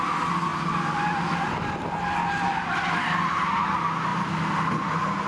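Several banger racing cars running around the track, a loud steady mix of engines with tyres skidding.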